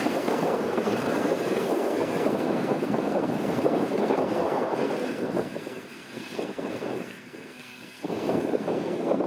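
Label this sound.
ATV engine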